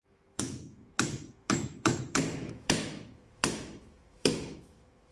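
A hammer knocking repeatedly on the hard shell of a whole coconut to crack it open: nine sharp knocks about half a second apart, coming more slowly toward the end.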